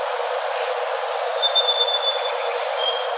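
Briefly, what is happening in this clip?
Birds calling over a steady forest hiss.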